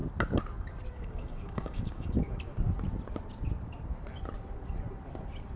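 Pickleball rally: a plastic ball popping off hard paddles in a string of sharp hits, roughly every half second to a second.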